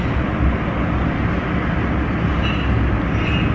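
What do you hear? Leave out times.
Wind buffeting the microphone on an exposed high-rise rooftop: a steady, unbroken low rumble.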